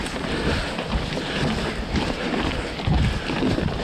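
YT Jeffsy mountain bike climbing over a loose stony trail: tyres crunching on gravel and stones with scattered clicks, knocks and rattles from the bike, the knocks growing louder about three seconds in.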